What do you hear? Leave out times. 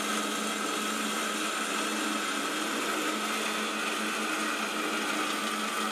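Carolina horizontal metal-cutting band saw switched on and running steadily, its blade cutting down through square stock set corner-up in a V-block.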